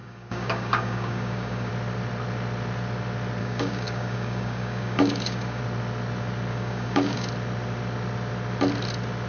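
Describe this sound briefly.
Hitachi Zaxis excavator's diesel engine idling steadily.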